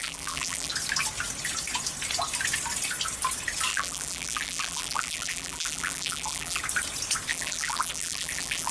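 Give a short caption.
Water dripping from the rock roof of an old coal mine entrance into a shallow pool: many irregular drips falling in quick succession.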